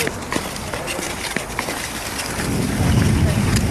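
Nordic skate blades scraping and gliding over canal ice, with scattered short scratches. From about halfway, a low wind rumble on the microphone grows louder.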